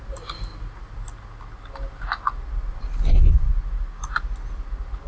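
Scattered computer mouse clicks, a few at a time, with a single soft low thump about three seconds in.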